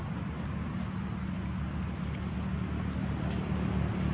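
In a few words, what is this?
motor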